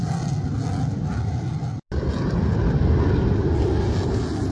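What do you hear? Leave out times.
Jet noise from a Sukhoi Su-30MKM's twin AL-31FP turbofans during a flying display.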